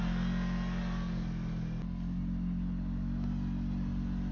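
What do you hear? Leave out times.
Side-by-side UTV engines running steadily at low revs as the machines crawl up a rocky hill climb, with no revving swells.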